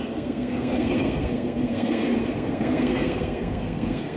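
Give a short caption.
Double-stack container well cars of a freight train rolling past at speed.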